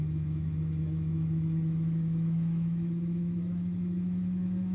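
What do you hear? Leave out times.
A loud, steady engine drone whose pitch creeps slowly upward.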